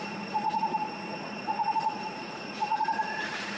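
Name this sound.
bird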